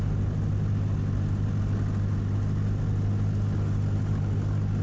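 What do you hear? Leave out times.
Cessna 172's piston engine and propeller running steadily while the plane taxis, heard inside the cabin as an unbroken low hum.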